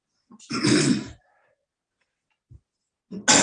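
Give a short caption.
A man coughing and clearing his throat in short, harsh bursts between exertions.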